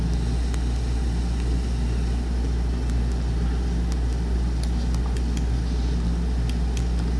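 A steady low hum and rumble of background noise, with a few faint clicks scattered through it.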